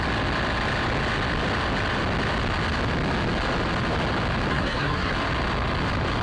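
BMW F800ST motorcycle under way at road speed: a loud, steady rush of wind and road noise with the parallel-twin engine droning beneath it, picked up by a camera mounted low on the bike's fairing.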